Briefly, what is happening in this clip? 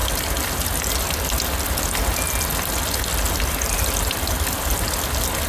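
Thin streams of water trickling down a mossy rock face and splashing onto wet leaves: a steady hiss of running water dotted with many small drips.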